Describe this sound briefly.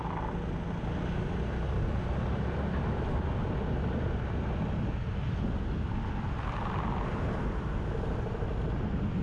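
Steady rumble of road traffic and wind heard while riding a bike along a town street, with a few vehicles swelling past.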